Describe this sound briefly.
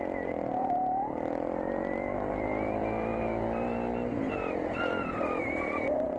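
Off-road trail motorcycle engine running under load on a dirt track, its pitch rising and falling with the throttle.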